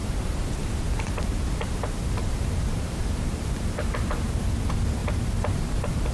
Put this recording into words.
the city, the country & me: january 4, 2014